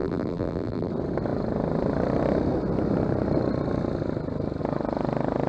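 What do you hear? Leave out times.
Off-road motorcycle engine running while being ridden along a trail, the revs rising and falling with the throttle, with some clatter over the rough ground.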